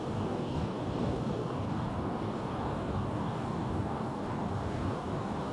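Steady rush of a tall waterfall and the stream tumbling over boulders below it.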